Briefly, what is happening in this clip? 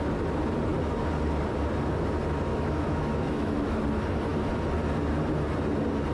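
C-130J Super Hercules turboprop engines running steadily at close range: a loud, constant drone with a thin steady whine.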